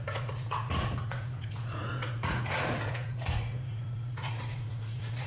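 A plastic frosting tub being opened by hand: three sharp knocks and clicks, about a second apart, as the tub, its lid and its seal are handled against the counter.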